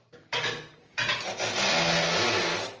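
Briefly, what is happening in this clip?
Cordless rotary hammer drilling into the wall in a series of short bursts and two longer runs.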